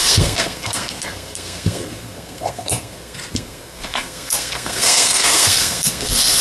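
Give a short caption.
Hose-fed steam iron pressing a fabric hem on a table: scattered knocks and taps as the iron is set down and pushed along, with hissing bursts of steam.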